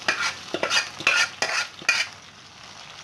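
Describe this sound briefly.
Boiled chicken pieces sizzling as they go into hot oil with fried onions and greens in a pan.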